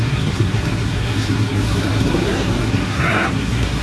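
A steady low rumble of street traffic, with egg batter sizzling on a hot flat griddle. A voice comes in briefly about three seconds in.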